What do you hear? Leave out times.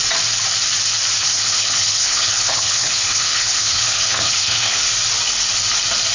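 Tilapia pieces frying in hot mustard oil in a pan: a steady, high sizzle, with a few light knocks now and then.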